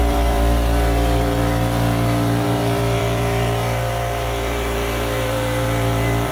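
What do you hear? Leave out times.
A motor-driven machine running at a constant speed, giving a steady hum of several even tones.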